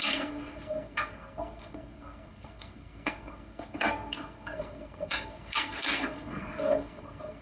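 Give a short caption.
Scattered metallic clinks and knocks from a Jeep Cherokee driveshaft and its new universal joint being handled and turned in a hydraulic shop press, while the U-joint bearing caps are pressed into the yoke.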